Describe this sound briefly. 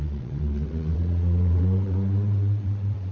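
A road vehicle's engine passing close by.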